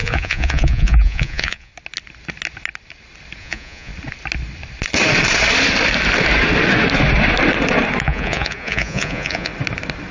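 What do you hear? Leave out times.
Scattered clicks and crackles.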